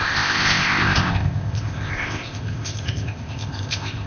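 Street traffic noise: a motorcycle engine passing close, swelling and fading over the first second and a half, then a few scattered clicks and knocks from the street.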